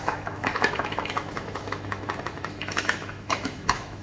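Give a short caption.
Paper bag of whole-wheat flour crinkling and rustling as flour is poured from it into a ceramic mug: a run of small, irregular crackles.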